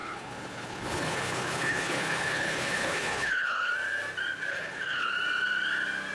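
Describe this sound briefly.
Home-built six-wheeled mini locomotive chassis on turf tyres driving on a smooth concrete floor, its tyres squealing as they scrub. The squeals come in four bursts that bend up and down in pitch, over its engine running steadily.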